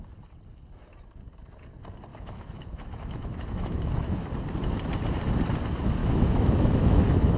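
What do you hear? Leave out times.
A hardtail mountain bike rolling and rattling down a dry dirt trail, with wind rushing over the helmet-mounted GoPro microphone. The sound grows steadily louder as the bike picks up speed.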